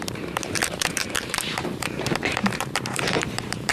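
Irregular clicking and crackling, several sharp clicks a second: handling noise from fingers and fabric rubbing against a handheld camera's microphone while it is carried down a staircase.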